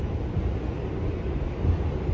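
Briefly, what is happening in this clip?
New York City subway train running, heard from inside the car: a steady din of wheels on rails and car noise.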